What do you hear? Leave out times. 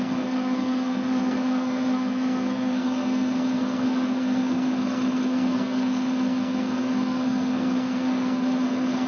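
Metal lathe running with a steady motor and gearbox hum.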